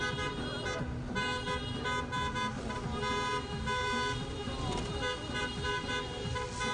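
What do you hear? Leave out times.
Car horns honking in repeated short blasts: the celebratory honking of a wedding car convoy, over the sound of traffic on the road.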